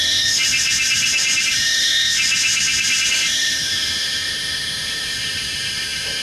水上巷, 埔里鎮桃米里 Taiwan - Cicadas sound
Cicadas sound, Traffic Sound
Zoom H2n MS+XY